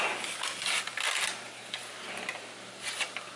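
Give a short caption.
Disposable plastic piping bag crinkling and rustling in the hands as it is picked up and squeezed.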